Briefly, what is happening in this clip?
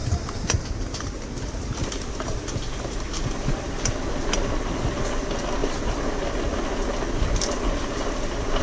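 Bicycle rolling along a rough concrete path: a steady rumble of the tyres with the bike rattling and clicking over the bumps.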